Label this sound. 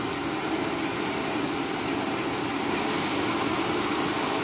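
rice mill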